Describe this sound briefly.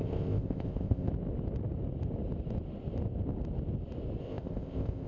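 Wind buffeting the microphone of a camera on a flying paraglider's harness: a steady, heavy low rumble.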